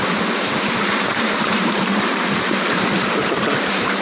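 Shallow river flowing: a steady, faint rush of moving water.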